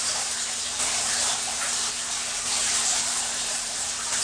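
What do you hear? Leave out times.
Aquarium water bubbling and splashing steadily from its filtration and aeration, with a steady low hum beneath.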